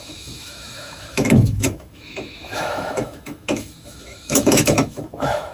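Knocks and clatter of a brake caliper being handled while the brake pipe is fitted into it: one loud knock about one and a half seconds in, then a cluster of clattering knocks a few seconds later, with softer rustling between.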